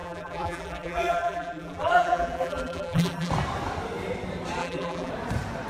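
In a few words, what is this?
volleyball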